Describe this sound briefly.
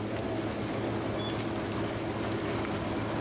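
Large crawler bulldozer's diesel engine running with a steady drone as its blade pushes through brush and small trees, with short high squeaks over it.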